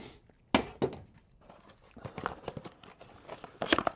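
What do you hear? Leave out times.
Small clicks and light rattles of parts and tools being handled over the engine.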